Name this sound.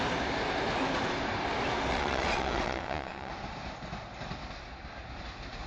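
freight train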